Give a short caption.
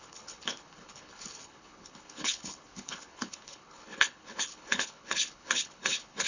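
Chef's knife slicing raw beef into thin strips on a wooden cutting board; each stroke is a short scrape ending in a tap on the board.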